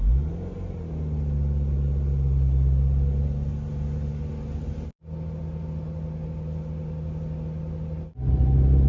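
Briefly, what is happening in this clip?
Car engine running while driving, heard from inside an open-top convertible.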